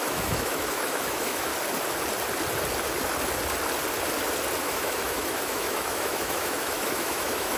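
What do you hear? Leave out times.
Flowing water rushing steadily, an even, unbroken noise, with a few brief low rumbles here and there.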